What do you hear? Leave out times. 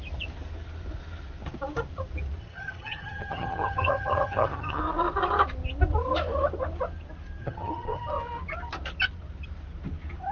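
Five-week-old chicks, mostly Leghorns, calling in bursts of short chirps and cheeps, many sliding up or down in pitch, with pauses between the bursts. A steady low rumble and scattered light clicks sit underneath.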